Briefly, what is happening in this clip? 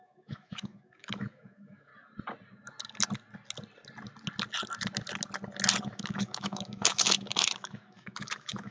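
Trading card packaging being handled and worked open by hand.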